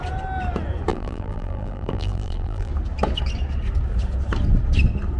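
Tennis rally on a hard court: several sharp pops of racket strings hitting the ball, roughly one a second, the loudest about halfway through. A few short high squeaks of shoes on the court come in between, over a steady low rumble of the crowd.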